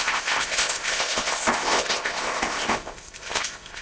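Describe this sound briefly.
Crinkling and rustling of plastic-wrapped trading-card packs being handled, with many small clicks and taps.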